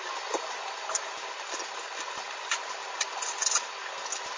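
Plastic Lego pieces being handled and pressed together by hand: a few faint, sharp clicks and taps, the loudest about two and a half seconds in, followed by a quick run of small clicks.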